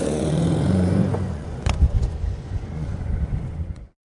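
Air-cooled flat-four engine of a 1966 Volkswagen Beetle with a 1800 cc engine, running as the car drives, a steady hum that drops away after about a second and a half. A sharp click comes about two seconds in, then an uneven rumble until the sound cuts off abruptly.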